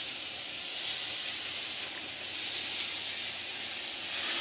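Beef sizzling on the hot grate of a portable camping-gas grill: a steady hiss.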